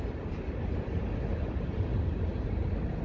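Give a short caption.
Freight train of open-top hopper cars rolling past: a steady rumble of steel wheels on the rails.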